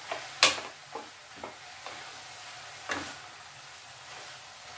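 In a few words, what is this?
frying food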